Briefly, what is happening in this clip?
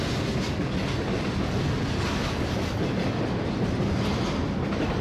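Union Pacific double-stack intermodal train rolling past: a steady rumble of well cars with wheels clicking over the rail joints, and a few brief high wheel squeals.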